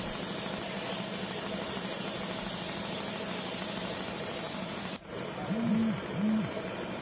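Engine idling steadily under a constant hiss. The sound breaks off abruptly about four and a half seconds in and resumes, with a few short rising-and-falling tones just after.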